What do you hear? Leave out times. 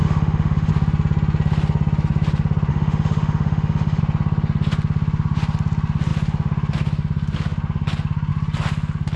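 Motor Sich walk-behind tractor engine running steadily at a low, even speed.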